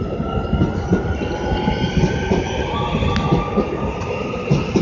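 Electric train at the station: a low rumble with a steady high whine over it, and one sharp click about three and a half seconds in.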